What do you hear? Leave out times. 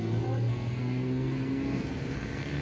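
Street traffic: vehicle engines running and passing close by.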